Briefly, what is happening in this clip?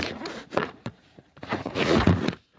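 Close handling noise.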